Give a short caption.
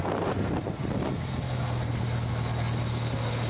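International 474 tractor's diesel engine running steadily under load, pulling drag chain harrows, heard from inside the cab.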